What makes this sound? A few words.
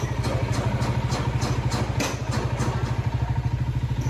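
engine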